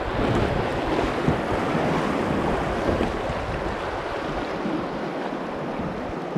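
Rushing, churning river water of a shallow rapid around a kayak, with wind buffeting the microphone; the rush eases somewhat in the last few seconds as the water calms.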